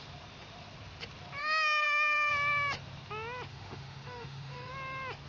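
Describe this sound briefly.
Tame red fox calling while being rubbed on its belly.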